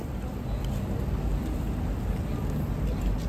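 Steady low rumble of outdoor city ambience, with no distinct events.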